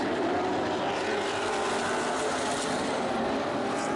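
Several vintage modified race cars running at speed on a short oval, their engine notes overlapping and rising and falling as they pass.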